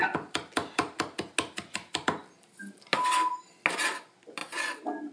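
Chef's knife rapidly mincing garlic on a cutting board, quick even chops at about five a second that stop about two and a half seconds in, followed by a few short scraping and rubbing sounds of the knife on the board.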